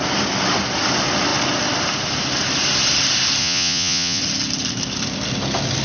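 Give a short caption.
SANY crawler excavator's diesel engine and hydraulics running steadily as it works loose railway ballast stone.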